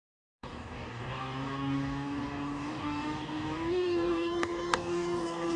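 Electric motor of a Thunder Tiger Atlantic Motor Yacht RC boat running under way, a steady whine that starts about half a second in and steps up in pitch about four seconds in as the throttle is opened. A couple of sharp clicks come near the end.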